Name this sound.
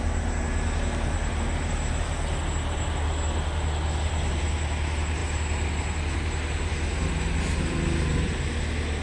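truck engine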